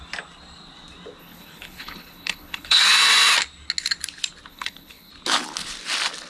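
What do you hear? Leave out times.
Power drill running on a wooden screen-door frame.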